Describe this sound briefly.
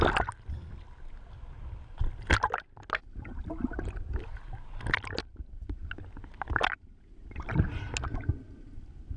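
Water gurgling and rumbling against an underwater camera housing, with many irregular sharp clicks and knocks as a freediver moves through the water and handles a speared fish.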